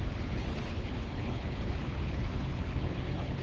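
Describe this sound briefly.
Steady rushing noise with a low hum beneath it, even in level and without breaks.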